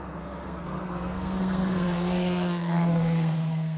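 Rally car engine running hard as the car passes, growing louder to a peak about two to three seconds in, then fading with its pitch dropping a little.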